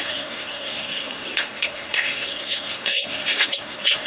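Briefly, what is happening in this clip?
Heat-shrink sleeves and a rubber cable boot being slid by hand onto insulated jump lead cables: plastic tubing rubbing and rustling on the cable, with several short scuffs.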